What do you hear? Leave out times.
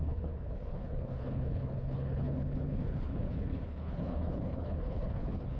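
Scania S650 V8 truck engine pulling under load, heard inside the cab with road noise, its pitch and level stepping up and down as it picks up speed.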